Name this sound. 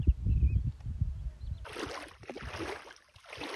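wading footsteps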